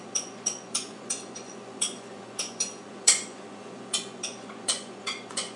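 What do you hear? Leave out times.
A spatula scraping and tapping against a glass mixing bowl to get out the last of the cornbread batter. It makes a run of quick, irregular clicks.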